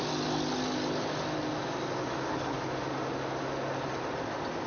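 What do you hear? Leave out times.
Steady road and engine noise of a car driving along, heard from inside the cabin.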